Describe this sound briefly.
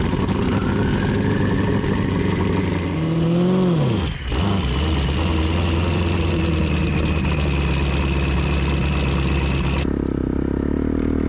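Honda CRF450R dirt bike's single-cylinder four-stroke engine being ridden.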